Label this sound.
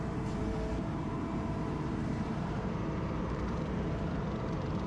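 skid steer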